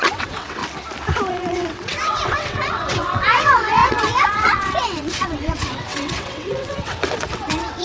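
Children's voices chattering and calling out, high and swooping in pitch, busiest around the middle, with a few knocks of footsteps on a wooden boardwalk.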